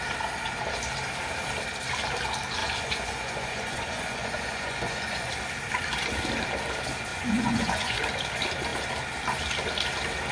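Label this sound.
water tap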